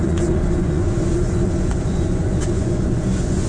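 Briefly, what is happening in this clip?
Heavy truck's diesel engine running steadily as the truck pulls slowly away. It makes a continuous low rumble with a droning hum, and a few faint clicks and knocks are heard here and there.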